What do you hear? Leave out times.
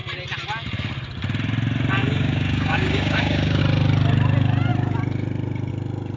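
Motorbike engines passing close on a road, one after the other.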